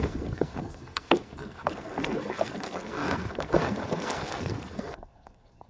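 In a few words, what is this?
kayak in water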